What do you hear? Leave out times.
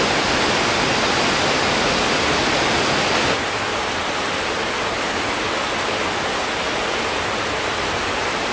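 Steady rush of flowing water from a rocky forest stream and waterfall, dipping slightly in level a few times.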